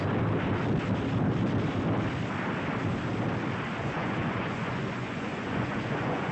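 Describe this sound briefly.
Loud, steady wind rushing and buffeting on the microphone of a camera moving fast along an open road.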